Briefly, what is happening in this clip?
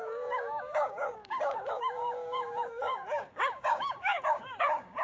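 Several Shetland sheepdogs barking rapidly and howling together.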